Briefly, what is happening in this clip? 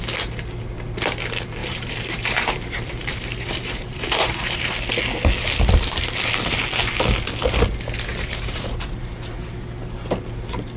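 Crinkling and rustling of plastic card packaging and sleeves as trading cards are handled, with a few sharp clicks and taps.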